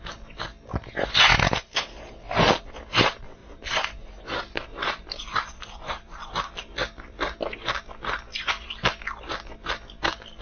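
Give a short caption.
Close-miked biting and chewing of a block of layered, rainbow-coloured frozen ice: a dense, continuous crunching and crackling, broken by a few louder crunching bites.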